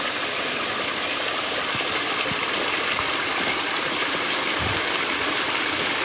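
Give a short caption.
Stream water rushing steadily, an even hiss of flowing water with a few faint low knocks.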